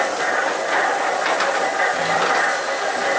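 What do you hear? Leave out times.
Steam engine running.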